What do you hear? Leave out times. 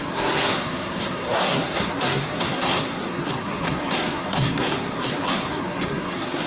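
Dry breadcrumbs rustling and crunching as a hand presses and turns a battered chicken strip in them.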